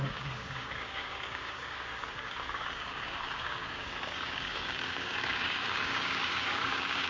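Cubed chicken frying in a skillet on a hot stove burner: a steady sizzling hiss that grows a little louder about five seconds in.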